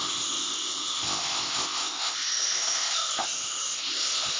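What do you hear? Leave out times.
Handheld angle grinder with a sanding disc sanding the wooden seat slats of a chair. Its whine rises and falls as it is pressed into the wood.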